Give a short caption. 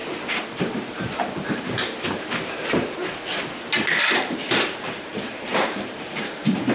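Irregular light thumps and scuffs of a cat running, pouncing and rolling on carpet while chasing a string toy.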